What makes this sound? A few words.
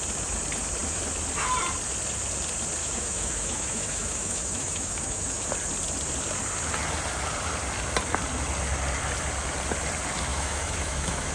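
rooster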